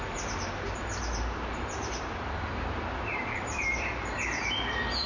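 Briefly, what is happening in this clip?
Small songbirds chirping: bunches of short, high, falling notes repeated again and again.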